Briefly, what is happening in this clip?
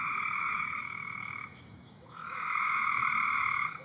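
A chorus of frogs calling.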